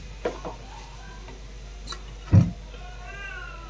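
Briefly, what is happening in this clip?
Wooden spatula stirring thick wheat porridge in a stainless steel bowl, with a few separate knocks and scrapes against the metal, over a faint sizzle from the pot.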